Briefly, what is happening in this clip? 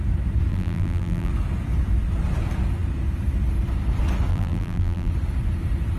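Boeing 787-8 cabin sound while taxiing: a steady low rumble of the GE GEnx-1B engines at low taxi thrust and the aircraft rolling along the taxiway.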